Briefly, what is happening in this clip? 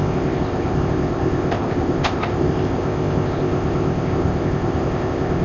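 Steady in-flight cabin noise of a Boeing 787-9 airliner at cruise: a constant rush of airflow and engine drone.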